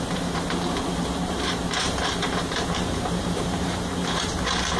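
Light clicks and taps of small parts being handled by hand inside a cassette deck's metal chassis, coming in two quick clusters, about two seconds in and again near the end.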